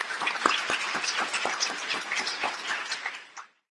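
Audience applauding, a dense patter of many hands clapping that fades and cuts off suddenly near the end.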